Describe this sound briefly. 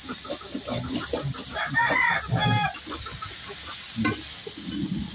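Metal spatula stirring and scraping pork pieces in a metal kadai over a wood fire, with clanks of the blade on the pan and the meat sizzling.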